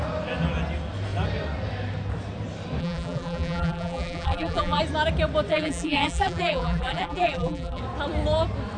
Carnival reharsal at the public market in Florianópolis, Brazil
Listining to the carnival warm up while buying some fresh squids.
Santa Catarina, Brasil